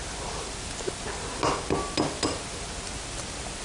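An egg tapped against the rim of a small ceramic bowl to crack it: four quick sharp clicks about one and a half seconds in, with a fainter one just before.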